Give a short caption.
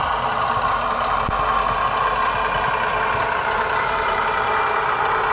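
Sound decoder in an N gauge Dapol Class 156 Sprinter model playing its Howes sound file: the diesel engine running steadily through the model's small speaker while the unit moves along the track.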